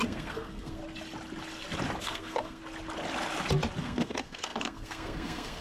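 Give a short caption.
Sounds on board a small fishing boat on open water.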